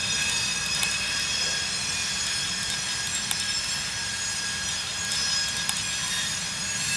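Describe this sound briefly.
Loaded coal hopper cars rolling past: a steady low rumble of wheels on the rails, with several high-pitched wheel squeals coming and going over it.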